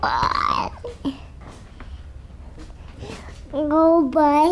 Sound effects > Human sounds and actions
Child 1 Year Liam Happy Front Humdrum
Recording of my son at 1 year old, nice chuckles
Year, Child, Happy, 1